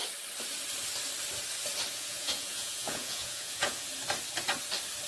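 Diced chicken sizzling as it fries in olive oil in a skillet, with a few light clicks and scrapes of a utensil stirring the pieces.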